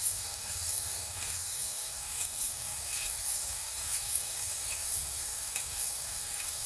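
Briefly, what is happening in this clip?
18-volt Makita cordless drill spinning a flex (ball) hone in a cast-iron cylinder bore of a Ford 7.3 IDI V8 diesel block: a steady high hiss and whir of the abrasive balls scraping the oiled bore.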